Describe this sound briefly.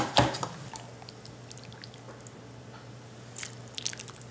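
Chef's knife chopping cilantro on a bamboo cutting board.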